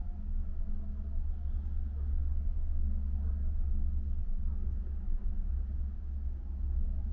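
Steady low rumble and hum inside a moving cable-car gondola of Sarajevo's Trebević cable car as it runs along its cable.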